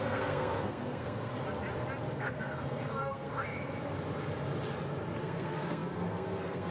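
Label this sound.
race car engines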